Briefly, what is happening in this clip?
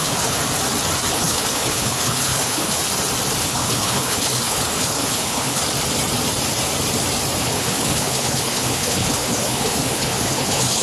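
Torrential rain pouring onto a flooded paved driveway and street: a dense, steady hiss of falling water that grows slightly louder over the clip.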